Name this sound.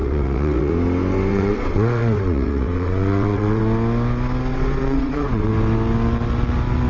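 motorcycle engine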